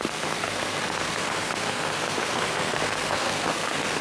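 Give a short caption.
Steady hiss with fine crackle, the surface noise of an old film soundtrack, growing slightly louder.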